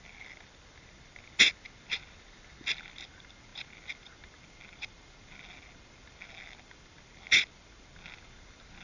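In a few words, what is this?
underwater clicks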